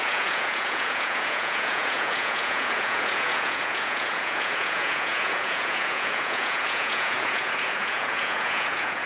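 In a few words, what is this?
applause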